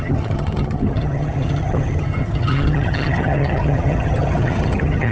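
Steady water ambience with a low rumble underneath, with a few soft knocks; the strongest is about one and a half seconds in.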